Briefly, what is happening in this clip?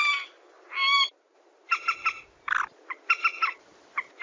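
Common moorhen calling: short, pitched notes given in quick runs, with brief pauses between the runs.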